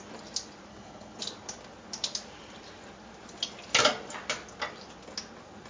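Crushed pineapple being squeezed by hand in a wire mesh strainer over a sink, juice dripping with small wet clicks and ticks. One louder knock comes about four seconds in.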